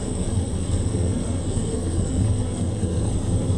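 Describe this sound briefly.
Cab noise of a PKP ET22 electric freight locomotive running along the line: a steady rumble with a low hum.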